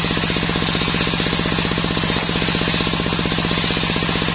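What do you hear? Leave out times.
Belt-driven table circular saw ripping sengon wood boards, its blade hissing through the timber over the steady, rapid chugging of the engine that drives it.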